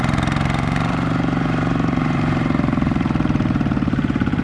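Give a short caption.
Two-wheel walking tractor's single-cylinder diesel engine running under load as it hauls a trailer of rice sacks through mud and stubble.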